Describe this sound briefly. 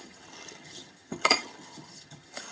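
Light metallic clicks and clinks from a 1927 John Deere D's governor weight assembly as it is turned by hand.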